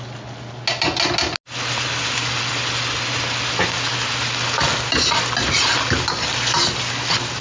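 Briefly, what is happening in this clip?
Chicken pieces sizzling in red curry paste and coconut milk in a wok, stirred with a metal ladle that scrapes and clinks against the pan many times. A steady low hum runs underneath, and the sound drops out briefly several times.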